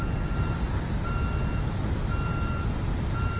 Niévroz, Impasse dAlsace, near the dam
A mule and an electric gate, drone coming from the dam.
SD-702, Me-64, NOS